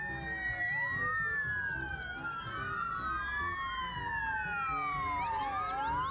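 Sirens of several fire-brigade vehicles driving past in convoy, wailing at once. Their overlapping pitches sweep slowly up and down and cross one another, over a low rumble.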